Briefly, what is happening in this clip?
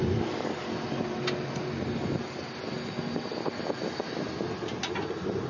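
A car engine running.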